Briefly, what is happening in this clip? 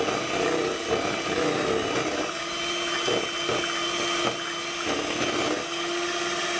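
Electric hand mixer running steadily, its beaters whirring through thin cake batter in a plastic bowl.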